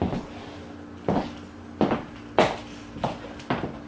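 Stiletto high heels striking a wood floor while walking: about six sharp heel clicks at an uneven pace, roughly one every half second to second.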